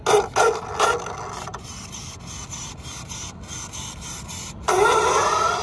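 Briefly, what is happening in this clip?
Battery-electric RC drag truck's motor whining in short throttle bursts with tyre scrubbing on pavement.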